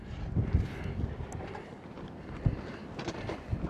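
Wind buffeting the microphone as a low, uneven rumble, with a few short knocks or crunches in the second half.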